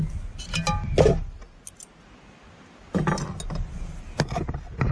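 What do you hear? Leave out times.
A frying pan and a metal fork clinking and knocking against each other and a plate as food is served from the pan: a handful of separate clinks spread through.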